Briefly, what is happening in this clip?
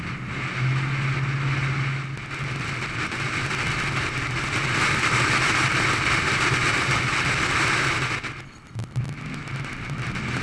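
Steady engine and road noise from inside a vehicle driving at highway speed, with a low hum and wind rush.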